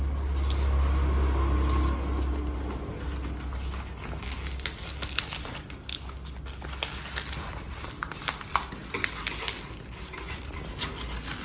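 Fresh banana leaf being folded and pressed into a parcel by hand, rustling and crinkling, with many short crackles from about a third of the way in. A low steady hum sits underneath in the first few seconds.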